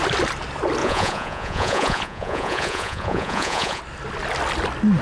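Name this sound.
wading footsteps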